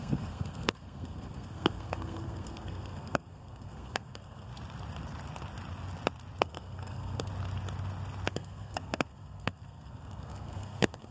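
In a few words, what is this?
rain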